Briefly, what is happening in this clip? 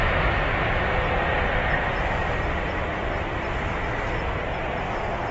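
Twin-engine jet airliner on its take-off run and climb-out: a steady engine rumble with a faint high whine, fading gradually as the aircraft climbs away.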